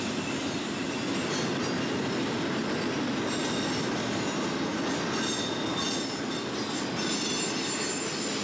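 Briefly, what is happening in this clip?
Intermodal freight cars with double-stack containers and trailers rolling steadily past on a curve.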